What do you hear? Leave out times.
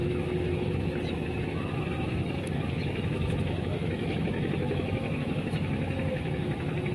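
A steady low engine hum runs on unchanged, with a faint droning tone that wavers slightly in pitch.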